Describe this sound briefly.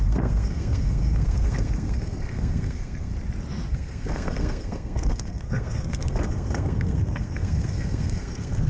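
Wind buffeting the microphone of a rider-worn camera on a mountain bike descending a dirt trail. The tyres rumble over dirt and leaves, and scattered knocks and rattles come from the bike over bumps.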